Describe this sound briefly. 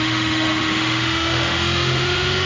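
Truck engine running hard during a truck pull, its pitch climbing slowly and steadily and its sound growing louder.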